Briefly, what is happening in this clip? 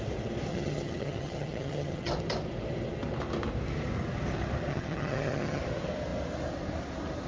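Metal ladle stirring butter melting and sizzling in a stainless steel wok, with a few sharp clinks of the ladle against the wok.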